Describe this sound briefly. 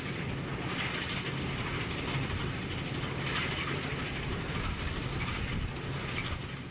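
Massey Ferguson 87 combine harvester working under load while threshing barley: the engine and threshing machinery run with a steady low hum and dense mechanical clatter.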